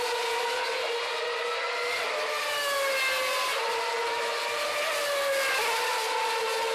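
2012 Formula One cars' 2.4-litre V8 engines screaming at high revs, several at once, their pitch rising through the gears and dropping on downshifts. One car passes close about five and a half seconds in.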